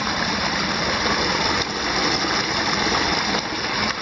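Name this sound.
waterfall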